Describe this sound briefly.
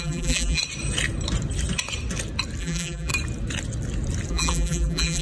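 A utensil clinking and scraping against a glass mixing bowl as shredded chicken is tossed in sauce, with wet squelching of the coated meat.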